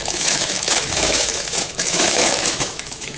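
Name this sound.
plastic wrap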